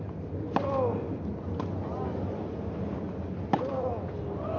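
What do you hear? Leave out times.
Tennis rallies on a grass court: rackets striking the ball back and forth in sharp, repeated pops, with crowd murmur between shots.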